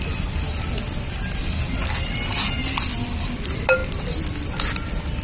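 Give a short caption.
Hands rubbing spice paste into a raw whole chicken in a clay bowl, making soft, irregular wet crackles.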